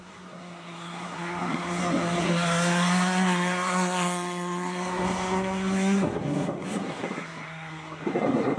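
Peugeot 206 rally car driving past at speed, its engine held at fairly steady revs and loudest about two and a half to three and a half seconds in. The engine note drops away about six seconds in as the car moves off. A rough rushing noise takes over near the end.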